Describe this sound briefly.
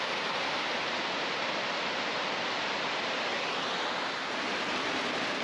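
Mountain creek rushing over boulders, a steady full rush of white water.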